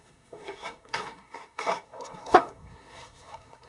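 Bent sheet-metal flashing being slid and pushed into an inside corner against plywood and foam, rubbing and scraping in short strokes, with one sharper clack about two and a half seconds in.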